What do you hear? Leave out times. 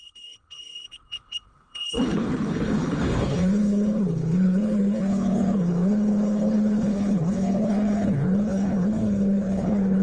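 Brushless motors and props of an FPV freestyle quadcopter (Emax Eco 2306 1700kv motors on 6S), heard through its onboard GoPro.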